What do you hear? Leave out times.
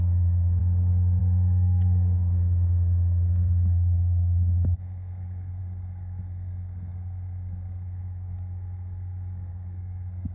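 Idling vehicle engine.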